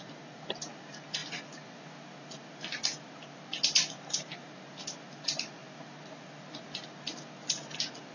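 A fresh green cowpea pod is being split open by hand along its seam. It gives an irregular string of small, crisp snaps and clicks as the pod walls tear apart.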